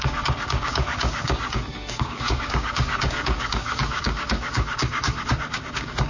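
Kitchen knife rapidly chopping green onions on a wooden cutting board: a steady run of knocks, about four to five a second, as the onion is minced fine.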